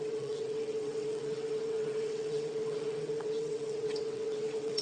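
A single faint pure tone held at one steady pitch, cutting off suddenly about five seconds in.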